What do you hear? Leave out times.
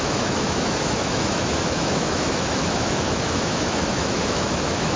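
Water pouring through the spillway gates of the Kirkpatrick (Rodman) Dam and churning in the tailwater below: a loud, steady rush of falling water that does not change.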